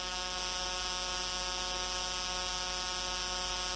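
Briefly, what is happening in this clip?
Steady electrical hum, a buzz of many evenly spaced tones with a high hiss over it, unchanging throughout.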